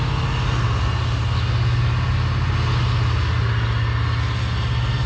Arbeitsgeräusche im Ort. In der Senke auf einem Bauernhof wird mit einem Traktor Heu in die Scheune eingebracht. Auf einem Hügel wird parallel Holz geschnitten.
Work sounds in the village. In a valley at a farmhouse a tractor transports hay into the stable. On a hill a man saws wood.